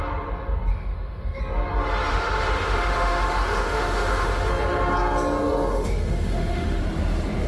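Freight train's diesel locomotives approaching and passing close by, sounding their air horn as a steady multi-note chord over the engines' low rumble. The horn fades about five and a half seconds in as the locomotives go by, leaving the rumble and rail noise.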